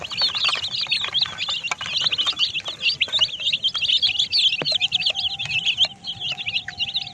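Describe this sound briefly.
Many baby chicks peeping continuously, a dense chorus of rapid high chirps with no pause.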